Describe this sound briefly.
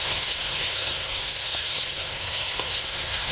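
Chicken pieces sizzling steadily in hot oil in a steel wok, with a few short clinks and scrapes of a metal spatula against the pan.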